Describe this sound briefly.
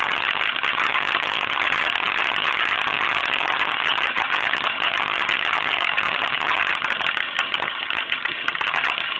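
Water jets of an illuminated plaza fountain spraying and splashing down onto the basin.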